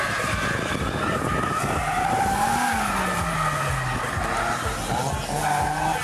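Nissan S14 drift car sliding sideways: its engine is worked up and down on the throttle over continuous tyre squeal, with the engine note dropping clearly about halfway through.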